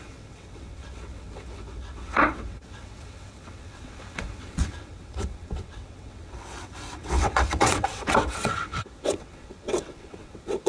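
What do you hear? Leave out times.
A chef's knife cutting porcini mushrooms on a wooden chopping board.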